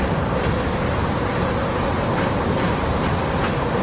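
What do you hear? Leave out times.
Ohio Central diesel locomotive 2162 running with a steady low rumble and a faint steady hum, while its stone train is being unloaded.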